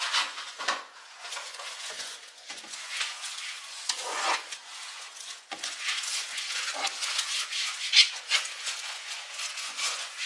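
Paper towel rubbing and wiping along kitchen cupboard shelves, clearing out crumbs, in irregular scratchy strokes that stop about ten seconds in.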